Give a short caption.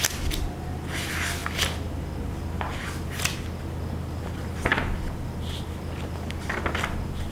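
A steady low hum.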